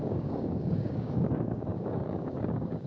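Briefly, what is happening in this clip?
Road traffic and wind rushing over the microphone of a camera carried on a moving bicycle.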